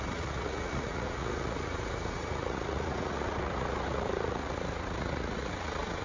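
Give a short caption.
Eurocopter EC135 helicopter running on the pad, with the rotor turning and a high turbine whine.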